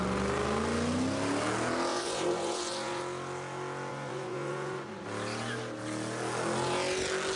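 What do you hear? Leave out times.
A car engine held at high revs while the car spins donuts, with tyres skidding and squealing.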